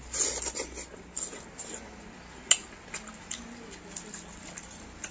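Close-up eating sounds: a person chewing a mouthful of food with wet mouth noises, with a burst of crackly chewing about half a second in and a single sharp click about halfway through.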